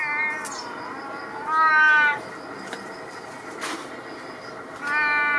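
A stray cat meowing three times to beg for food, the middle meow the loudest and longest.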